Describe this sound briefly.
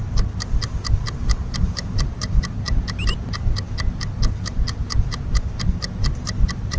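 Steady, evenly spaced ticking that keeps an unchanging rhythm, over a low hum.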